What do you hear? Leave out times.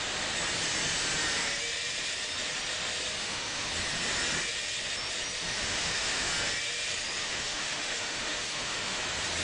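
Handheld angle grinder with an abrasive disc running at speed and grinding the steel of an old saw blade, throwing sparks.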